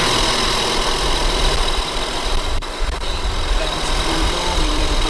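Toyota Alphard engine idling steadily, left running to circulate freshly added power steering fluid during a fluid flush, with a thin steady whine above it.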